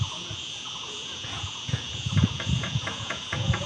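Steady, high-pitched chirring of insects such as crickets.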